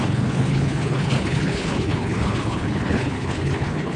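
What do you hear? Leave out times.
Street traffic.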